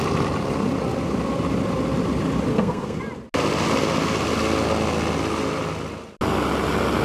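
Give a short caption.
Twin radial piston engines of a North American B-25 Mitchell bomber running as it taxis, propellers turning, with voices in the background.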